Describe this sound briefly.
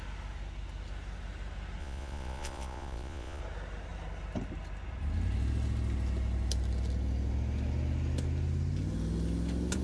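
Truck engine and road noise heard from inside the cab: a steady low hum.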